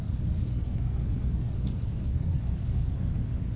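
Steady low rumble of background noise, with no distinct event; the fine paintbrush on paper is not clearly heard.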